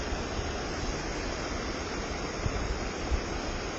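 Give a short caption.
Steady rush of whitewater river rapids.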